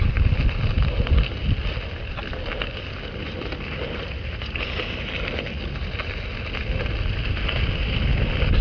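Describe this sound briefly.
Wind rushing over a helmet camera's microphone and mountain bike tyres rolling over a gravel dirt road on a fast descent.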